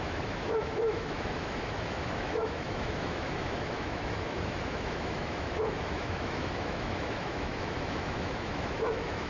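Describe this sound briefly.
Steady rushing of water, with a dog barking now and then over it.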